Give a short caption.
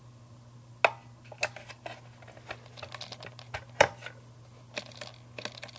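Plastic clicks and clatter of AA rechargeable batteries being taken out of a plastic battery charger's slots and handled.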